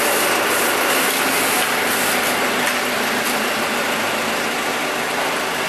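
Yuchai diesel engine of a 200 kW generator set running steadily, an even drone with no change in speed.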